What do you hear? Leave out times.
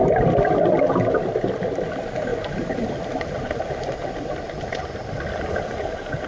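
A scuba diver's exhaled air bubbling out of the regulator, heard underwater.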